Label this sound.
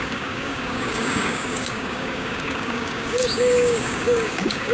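animal calls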